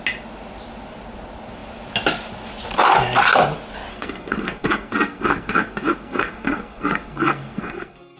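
Red plastic screw lid closing a glass jar of chicken floss. Two loud knocks come about three to three and a half seconds in, then a run of short scraping clicks, about three a second, as the lid is twisted down the threads. The clicks stop shortly before the end.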